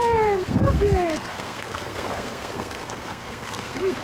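A young child's voice making two wordless calls that fall in pitch, with a brief low rumble between them about a second in.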